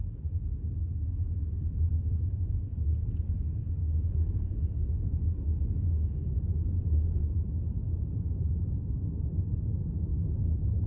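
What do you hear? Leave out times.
Steady low rumble of a car driving, engine and tyre noise heard inside the cabin, with a few faint clicks.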